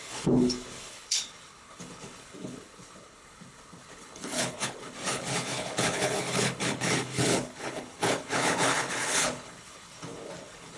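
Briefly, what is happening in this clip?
Utility knife cutting through packing tape and cardboard on a parcel box, in three long stretches of rapid scraping strokes with a few sharp knocks between them.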